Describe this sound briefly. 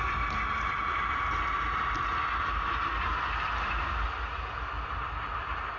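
Sound decoder of an H0 model of the MÁV M28 'Mazsola' diesel shunter, playing diesel engine sound through the model's small speaker as it runs along the track, with a steady high whine.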